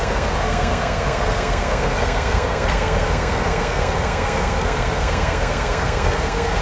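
Combine harvester running steadily while cutting a mustard crop: a continuous engine and machinery drone.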